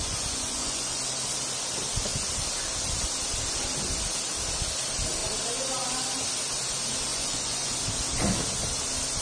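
A steady loud hiss with a low hum under it, and faint chewing noises of a man eating with his hands.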